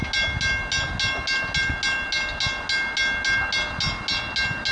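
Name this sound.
crossing bell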